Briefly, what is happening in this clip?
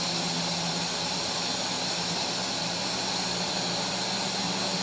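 Steady hum and hiss of a TIG arc on steel from a Tweco Fabricator 141i inverter welder, held unbroken, with the pedal giving it far too much power.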